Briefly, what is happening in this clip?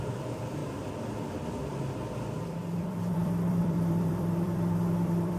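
Steady outdoor background noise with a low mechanical hum.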